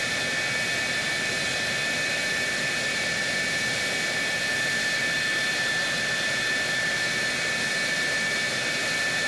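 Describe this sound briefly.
F-104 Starfighter's J79 turbojet running steadily at idle, a loud even rush with a constant high whine over it.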